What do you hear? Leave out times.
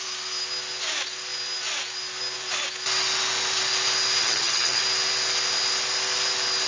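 Festool Domino joiner running with a steady high whine and low hum as it cuts mortises in wood.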